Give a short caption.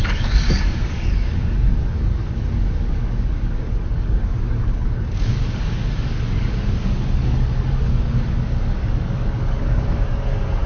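Heavy tunnelling machinery running: a steady low rumble.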